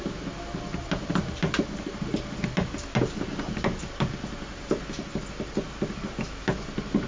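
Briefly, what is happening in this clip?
Irregular light clicks and taps of a stylus writing on a tablet screen, over a faint low hum.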